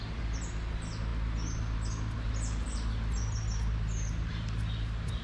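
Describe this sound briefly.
Small birds chirping.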